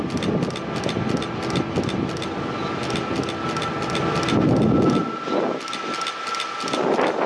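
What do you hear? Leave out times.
Diesel locomotive, a GE Dash 9 with a 16-cylinder engine, running as it approaches from a distance: a steady drone that grows slowly louder.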